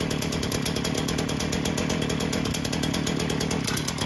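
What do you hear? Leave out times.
Ryobi RY3714 37cc two-stroke chainsaw engine running steadily on its own.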